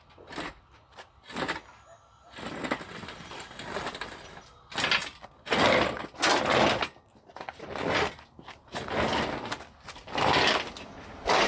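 An engine hoist lifting a Jeep 4.0 engine out of its bay and being hauled back: a series of short scrapes and clunks from the hoist and the hanging engine, louder and closer together in the second half.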